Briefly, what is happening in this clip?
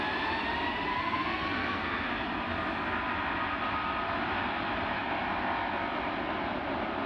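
Twin jet engines of a Boeing 777 running at takeoff power during its takeoff roll.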